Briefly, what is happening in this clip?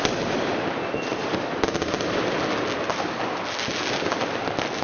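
Citywide New Year's Eve fireworks: a constant crackle of many overlapping bangs and firecrackers. A few short rocket whistles sound.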